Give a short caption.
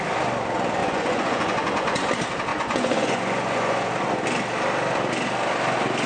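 Kawasaki FC420V overhead-valve engine on a John Deere 175 lawn tractor running just after a choked start, its speed surging up and down. The surging points to a fuel problem, usually a dirty carburetor.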